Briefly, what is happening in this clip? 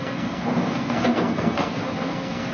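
Caterpillar long-reach excavator's diesel engine running, a steady hum whose tone shifts now and then as it works. Scattered sharp knocks and clanks run through it.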